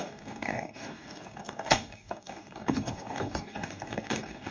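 Cardboard toy box being pried and torn open by hand: a run of small crinkles, taps and clicks from the packaging, with one louder click about two seconds in.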